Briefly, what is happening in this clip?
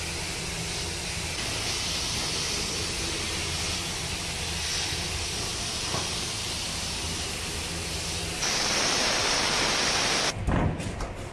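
Gravity-feed paint spray gun hissing steadily as compressed air sprays paint onto a car's body panels. It cuts off abruptly a few times.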